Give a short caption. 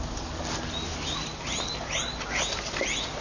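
Guinea pigs wheeking.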